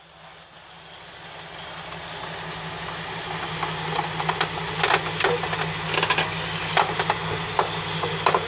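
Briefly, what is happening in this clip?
Jeep Wrangler engine running at low revs, growing louder as it crawls up a loose dirt bank, with frequent sharp clicks and knocks from the tyres throwing dirt and stones.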